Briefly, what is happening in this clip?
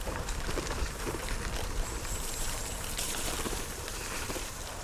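Wind buffeting the microphone in a low rumble over a steady crackling hiss of gravel-bike tyres rolling along a canal towpath.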